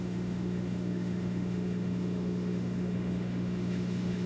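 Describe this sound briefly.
Aquarium filter pump running.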